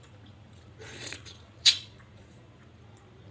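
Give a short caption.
A person biting into and eating a piece of ripe papaya.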